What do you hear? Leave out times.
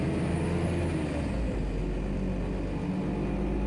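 MAN D0826 LOH17 six-cylinder turbodiesel of a Solaris Urbino 12 city bus with a Voith D854.3 four-speed automatic, heard from inside the cabin.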